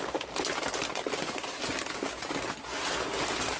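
Plastic packaging crinkling and rustling as hands open a wrapped package and pull out a pile of plastic-bagged scrapbooking supplies.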